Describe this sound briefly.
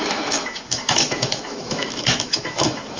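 Small metal parts of an Odhner 239 pinwheel calculator clicking and clinking as fingers work wheels onto its shaft. Irregular sharp clicks come between stretches of softer rubbing and handling noise.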